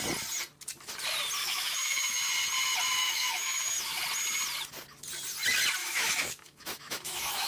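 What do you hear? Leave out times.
Handheld rotary tool with a carbide burr grinding into wood, milling out a knot down to sound wood.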